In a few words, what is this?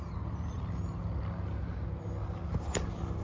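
weapon strike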